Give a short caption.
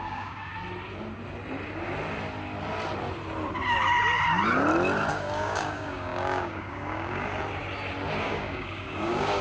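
Muscle cars doing donuts: engines rev up and down over and over, with tires screeching as they break loose on the asphalt. Crowd voices are mixed in.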